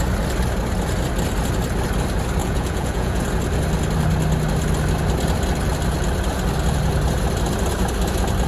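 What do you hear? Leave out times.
Mack Cruise-Liner cabover truck's diesel engine idling steadily with a low, even rumble. It is running well on freshly reworked injectors.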